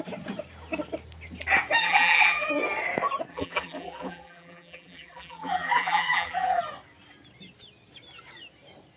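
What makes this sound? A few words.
rooster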